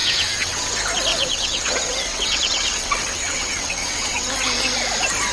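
Dawn ambience in the African bush: several birds chirping and trilling, with quick runs of ticking calls, over a faint steady hiss.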